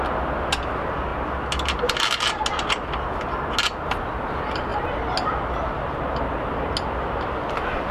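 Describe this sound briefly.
Irregular clicks and light knocks from hands working a bicycle's rear wheel and axle in its dropouts while setting wheel alignment and chain tension.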